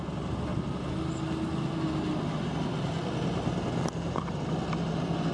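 Fendt 826 Vario tractor's six-cylinder diesel engine running steadily as the tractor drives past close by, growing gradually louder as it approaches.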